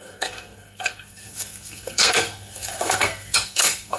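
Ratchet spanner clicking in short irregular bursts as the engine's exhaust bolts are worked loose, with a few faint metallic ticks before the clicking starts about two seconds in.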